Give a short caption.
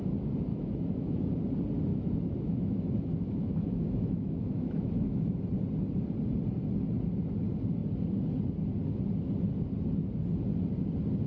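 Cabin noise of a Boeing 737-900 in flight, heard inside the cabin beside the wing: its CFM56-7B turbofan and the airflow make a steady, low-pitched rush.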